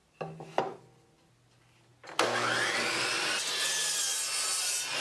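Two knocks, then about two seconds in the miter saw's motor starts with a sudden rising whine. The spinning blade then cuts through a wooden board for about a second and a half, the motor still running at the end.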